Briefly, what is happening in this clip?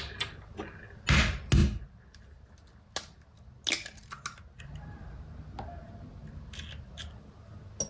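Raw eggs being cracked open, hard shell knocks.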